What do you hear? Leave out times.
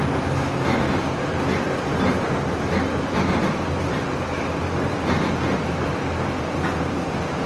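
Moscow metro train running at speed, heard from inside the car by the doors: a steady rumble of wheels on the track.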